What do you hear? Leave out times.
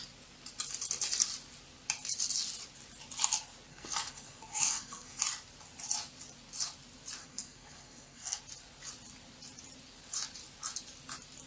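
Close-miked crunchy chewing of a sugar-coated churro.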